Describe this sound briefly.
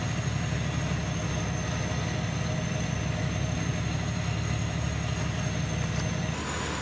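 Boat engine running steadily, heard on board a small boat at sea.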